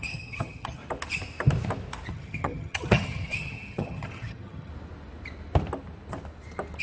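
Table tennis play: the celluloid-type ball clicking sharply off rubber bats and the table at irregular intervals, with brief squeaks of players' shoes on the court floor.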